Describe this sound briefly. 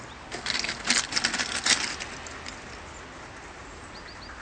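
Scattered sharp clicks and short rustles against a steady outdoor hiss.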